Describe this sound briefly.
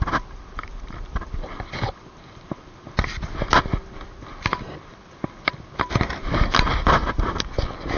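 Irregular crackling and crunching handling noise: clothing and dry bank grass rustling and rubbing close to a body-worn camera's microphone, with sharp clicks scattered through it.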